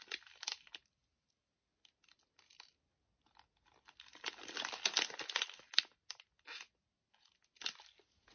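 A plastic sweets packet (Nerds Gummy Clusters) crinkling as it is handled and turned over in the hands. The crinkling comes in two bouts of a second or two, with a quiet pause between them.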